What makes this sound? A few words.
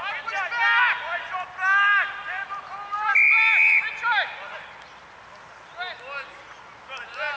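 shouting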